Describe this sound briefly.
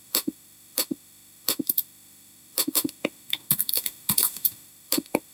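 Typing on a computer keyboard.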